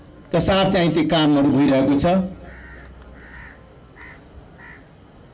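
A man speaking into a microphone for about two seconds. In the pause that follows, a bird calls about five times in short, evenly spaced calls.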